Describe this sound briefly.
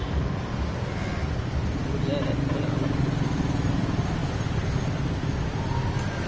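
City street traffic heard from a moving vehicle: a steady low rumble of engines and road noise, with cars and motorcycles around.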